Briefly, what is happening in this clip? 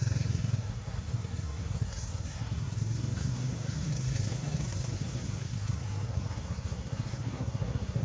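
Steady low rumble of a small engine running, with a rapid even pulse.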